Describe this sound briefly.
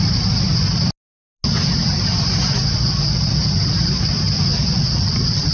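Steady, high-pitched drone of forest insects, two constant tones held throughout, over a low rumble.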